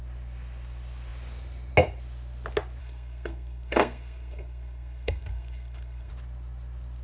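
Several short, sharp knocks and taps, about two, three, four and five seconds in, from a pint glass and an aluminium beer can being handled on a tabletop, over a steady low hum.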